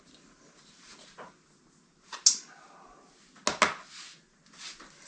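A few scattered clicks and knocks of plastic measuring spoons and a small spice tin being handled and set down on a countertop. The loudest is a pair of knocks close together about two-thirds of the way in.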